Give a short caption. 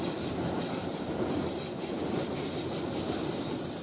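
Diesel locomotive hauling a freight train past, engine running and wheels rolling on the rails with thin high squeals.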